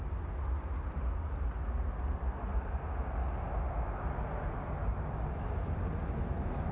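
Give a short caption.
Gulfstream V business jet's twin Rolls-Royce BR710 turbofans at take-off thrust as it climbs away after lift-off: a steady, loud jet rumble, deepest in the low end.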